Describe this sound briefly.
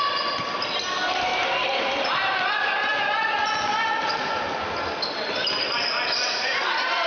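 Basketball game sounds in a sports hall: a ball bouncing on the court, short high sneaker squeaks, and players and spectators shouting and calling throughout.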